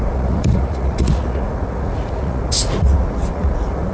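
A few scattered keystrokes on a computer keyboard: sharp, separate clicks spread over the seconds as a line of code is finished.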